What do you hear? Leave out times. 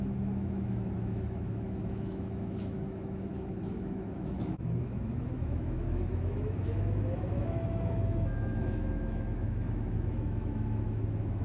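Interior drone of a Scania K230UB city bus under way: its 9-litre five-cylinder diesel engine and drivetrain running steadily, with road rumble.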